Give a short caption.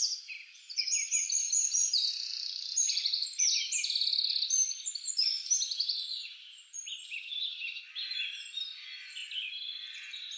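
Small birds chirping and trilling in a busy, overlapping chorus.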